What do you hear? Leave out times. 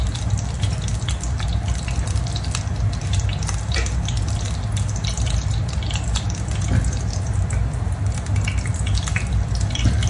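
Stovetop cooking on a gas range: a pan of used cooking oil heating up and a pot of vegetables boiling, giving scattered crackles and pops over a steady low rumble.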